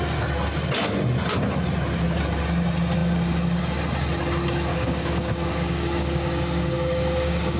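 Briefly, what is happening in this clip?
Hitachi hydraulic excavator's diesel engine running under load while the bucket digs hard soil.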